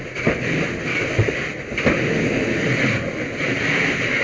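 Fire hose nozzle flowing water into a burning room to knock down the fire: a loud, steady rush and hiss, with a few sharp knocks in the first two seconds.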